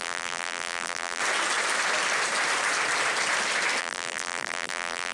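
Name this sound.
applause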